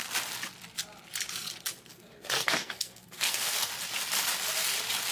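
Tissue paper crinkling and rustling as hands roll and fold it into a wrapped bundle. It eases off for a moment about one and a half seconds in, then comes back dense and continuous.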